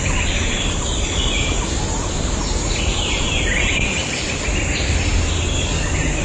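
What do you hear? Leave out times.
Outdoor ambience of insects buzzing steadily at a high pitch and many birds chirping throughout.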